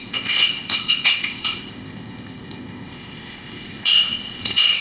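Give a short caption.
Oil sizzling steadily under tuna-and-egg patties frying in a pan, broken by repeated bursts of a spoon clinking and scraping against a dish as more of the mixture is scooped into the pan.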